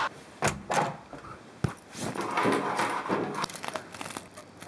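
Wet faux-fur fursuit tail swung hard to throw out water, giving a few sharp whips and swishes, then light metallic clinks and jangles as it is hung on a rotary clothesline.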